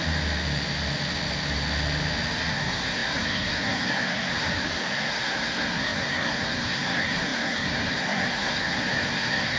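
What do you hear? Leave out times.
Electric motors and propellers of a small remote-controlled drone whining steadily as it flies, heard from its on-board camera.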